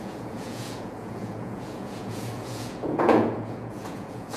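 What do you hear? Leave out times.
Duster wiping a whiteboard in several short strokes.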